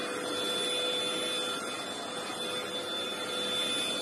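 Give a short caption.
SwissThomas X4896R cordless stick vacuum's brushless motor running at suction, a steady rushing noise with a high whine.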